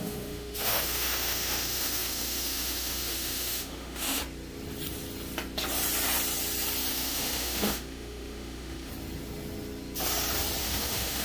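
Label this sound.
carpet extractor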